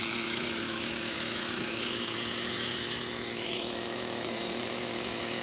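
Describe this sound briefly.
Ikarus Eco 8 electric model helicopter flying.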